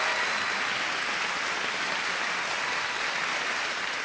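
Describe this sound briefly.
Theatre audience applauding.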